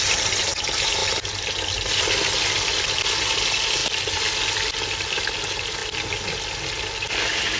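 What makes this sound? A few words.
water tap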